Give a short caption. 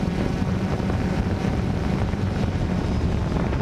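DJI Phantom 2 quadcopter's motors and propellers whirring steadily with wind noise on the onboard camera's microphone.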